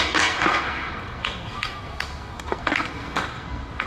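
Skateboard clattering on brick pavement: a cluster of loud clacks in the first second, then scattered single knocks and taps.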